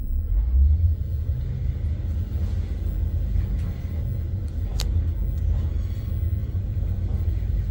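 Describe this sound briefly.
Passenger elevator cab travelling down.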